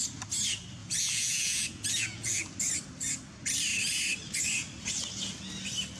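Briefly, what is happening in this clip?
Long-tailed macaque screaming.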